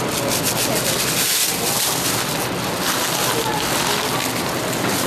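Thin black plastic bag rustling and crinkling in irregular flurries as it is folded and wrapped around a food parcel.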